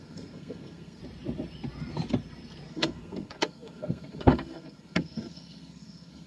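Irregular clicks and knocks inside a stopped car, about a dozen over a few seconds with the sharpest a little past the middle, over a low steady hum.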